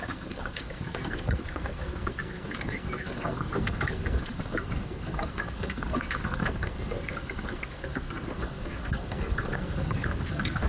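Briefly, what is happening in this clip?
Small waves lapping and trickling against the hull of a small rowboat. Many faint ticks and clicks run through it.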